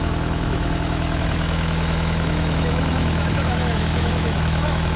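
Engine running steadily with an even low hum, and faint voices underneath.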